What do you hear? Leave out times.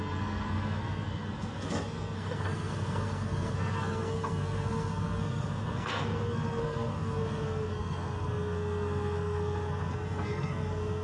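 Hitachi hydraulic excavator working: its diesel engine runs steadily while the hydraulic pump whine rises and falls as the boom and bucket move.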